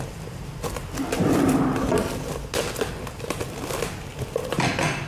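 Plastic cling film stretched over a bowl crinkling and crackling irregularly as a gloved hand presses and smooths it down.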